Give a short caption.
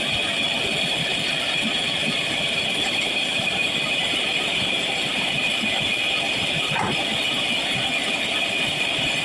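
A steady mechanical hum and hiss, with irregular scraping and a few short knocks as a red snapper is scaled with a fish scaler on crushed ice in a steel tray.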